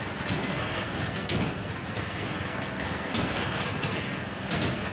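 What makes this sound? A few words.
construction site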